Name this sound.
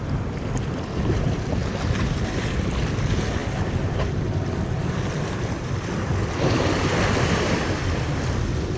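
wind and surf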